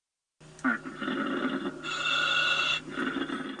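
Surface-supplied diver's breathing inside his helmet, heard over the dive intercom: a run of breaths about a second each over a steady hum.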